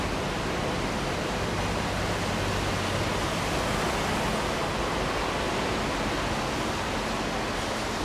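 Steady, even hiss of background noise. The kittens' tussling on the cloth bag is not heard as distinct sounds.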